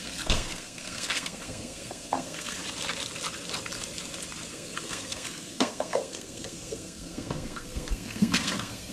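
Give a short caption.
Food sizzling as it cooks, with frequent clinks and scrapes of metal utensils handling it.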